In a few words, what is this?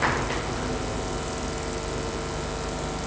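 knocking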